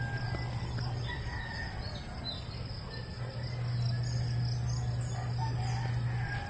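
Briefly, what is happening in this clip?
Roosters crowing with small birds chirping, over an outdoor background.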